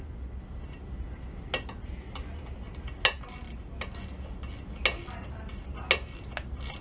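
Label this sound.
metal nuts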